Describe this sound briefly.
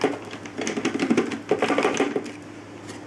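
Clear plastic dust bin and filter of a Dyson DC25 upright vacuum being handled: a series of sharp plastic clicks and knocks.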